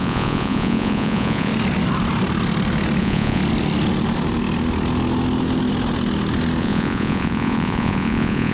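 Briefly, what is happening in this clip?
Racing kart engine heard from onboard the kart, running steadily with small rises and falls in pitch as the kart follows others around the track.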